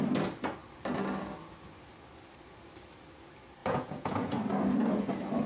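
A metal wire rack being slid into the shelf brackets of a SteakAger dry-aging unit: scraping and rattling with a sharp click about half a second in, a quiet pause in the middle, then the rattling and scraping start again suddenly.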